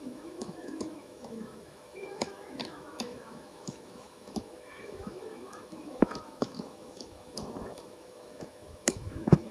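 Plastic Lego pieces clicking and knocking as the Lego toy gun is handled: scattered light clicks, with louder knocks about five and a half seconds in and near the end.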